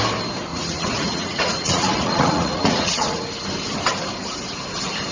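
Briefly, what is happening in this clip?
Automatic bolt-head hot-forging line running.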